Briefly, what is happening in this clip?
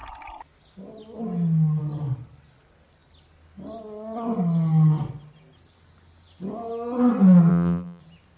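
A brown bear roars.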